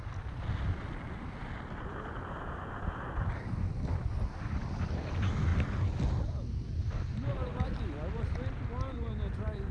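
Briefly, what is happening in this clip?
Wind buffeting an action camera's microphone during a tandem paraglider flight: a steady, loud low rumble of rushing air, with brief voice sounds now and then.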